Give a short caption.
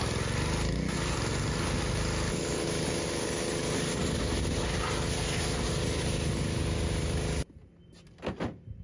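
Gas pressure washer running with its wand spraying water hard onto the mower's engine. The engine's pitch dips and recovers several times.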